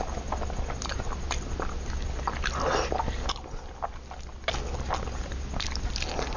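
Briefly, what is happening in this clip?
Close-miked wet chewing and lip smacking as rice and mutton curry are eaten by hand, with the squelch of fingers mixing rice and gravy.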